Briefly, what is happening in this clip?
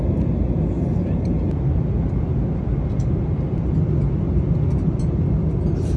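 Steady low roar of a jet airliner cabin in cruise.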